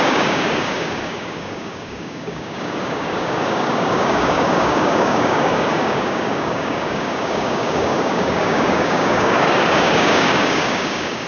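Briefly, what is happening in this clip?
Ocean surf breaking on a sandy beach and washing up the shore, a steady rush that swells and fades in slow surges.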